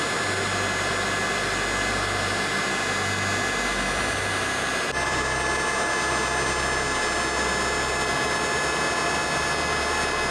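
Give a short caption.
Heat gun running steadily: a whirring fan and rush of hot air with a faint high whine, warming the screen adhesive.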